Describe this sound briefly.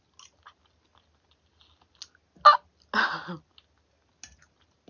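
Close-miked eating: soft chewing of avocado and cottage cheese, with a few sharp clicks of a metal fork on a ceramic plate.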